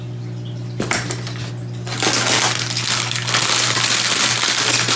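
Clear plastic packaging bag crinkling as it is handled and opened. There is a short rustle about half a second in, and then steady, louder crinkling from about one and a half seconds in.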